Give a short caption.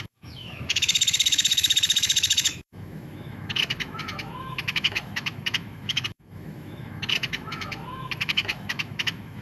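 Caladi woodpecker calling.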